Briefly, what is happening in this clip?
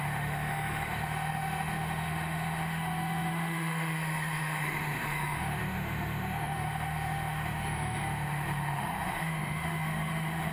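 Legends race car's motorcycle-derived engine heard loudly from inside the cockpit, running steadily at low revs with only small shifts in pitch as the car creeps along in line.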